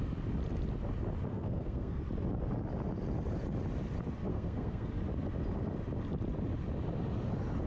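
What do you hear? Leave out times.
Riding a Honda motor scooter in traffic: a steady low rush of wind on the microphone and the small engine and tyres running underneath.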